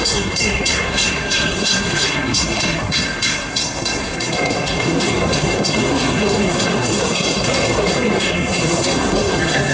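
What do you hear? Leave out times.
Freight cars, mostly empty centerbeam lumber flatcars, rolling slowly past, their wheels clicking steadily over the rail joints with a rumble of running gear. Faint high wheel tones come and go.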